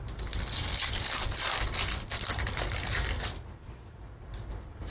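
Trading-card pack wrapper crinkling and tearing as the pack is opened and handled by hand, a quick run of crackles over the first three seconds or so, then quieter near the end.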